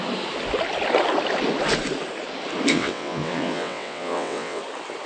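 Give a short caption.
Shallow creek water running steadily over a riffle, with a few light clicks.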